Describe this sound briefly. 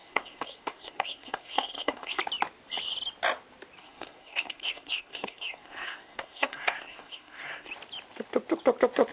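Guinea fowl keets and a bantam hen pecking grain from a metal feed pan.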